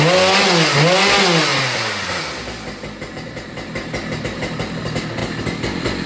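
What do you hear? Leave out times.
Husqvarna 3120 XP two-stroke chainsaw running and revved in repeated short throttle blips, each a rising and falling whine, the throttle now answering after a new throttle cable.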